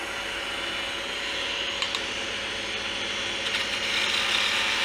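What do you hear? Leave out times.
Wood lathe running while a turning tool cuts down a small bocote tenon: a steady hum under a scraping cutting noise.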